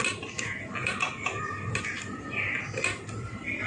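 Irregular small clicks and ticks as a plastic hook is pushed between the plastic pegs of a rubber-band bracelet loom, catching and lifting the rubber bands.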